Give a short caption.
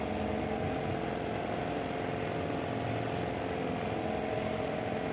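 A steady motor hum at an even level.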